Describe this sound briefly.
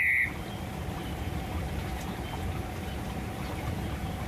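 Orange-headed thrush (anis kembang) giving short harsh calls.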